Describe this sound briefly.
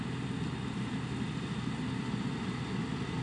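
Claas Lexion 760 combine harvester running under load while cutting barley: a steady engine drone mixed with the noise of the header and threshing machinery, growing slightly louder as it draws nearer.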